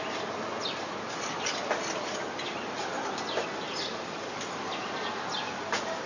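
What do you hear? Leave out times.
A cat rubbing its face and body against leafy stems, making rustling and brushing of fur on leaves.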